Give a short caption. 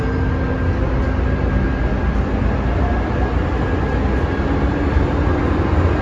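Interior running noise of an MTR Metro-Cammell M-Train (modernised train) moving through a tunnel: a steady rumble with traction whine slowly rising in pitch as the train gathers speed.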